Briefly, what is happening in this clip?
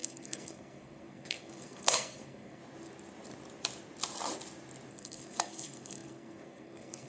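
Hands unpacking a small diecast model bus: a cardboard box, a crinkly clear plastic bag and a folded paper leaflet being opened. The result is scattered rustles, crinkles and clicks.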